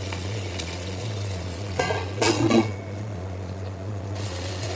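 Whole chicken sizzling gently in a little oil and its own fat in a pan over a low gas flame, over a steady low hum. About two seconds in, a brief loud pitched sound cuts in.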